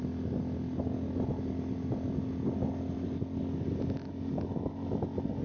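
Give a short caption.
Motorcycle engine running at a steady cruising speed with an even engine note, under wind buffeting the microphone.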